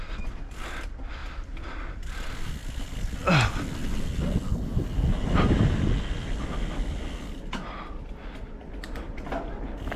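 Mountain bike rolling fast down a dirt singletrack: tyres rumbling over the trail with the chain and frame rattling and clicking over bumps.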